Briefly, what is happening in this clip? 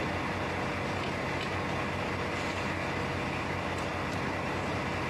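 Steady low hum of a Volvo VNL truck running, heard inside the cab.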